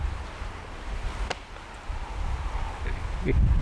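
Low wind rumble buffeting an outdoor microphone, with a single sharp click about one and a half seconds in and a brief voice sound near the end.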